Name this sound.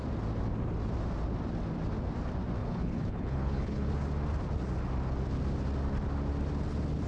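motorcycle engine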